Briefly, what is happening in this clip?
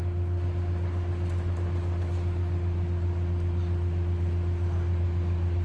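Class 142 Pacer diesel railbus heard from inside the passenger saloon.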